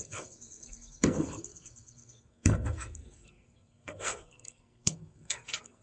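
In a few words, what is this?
fork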